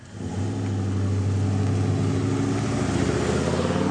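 Pickup truck engine pulling away hard from a standing start, a loud steady drone that comes in about half a second in.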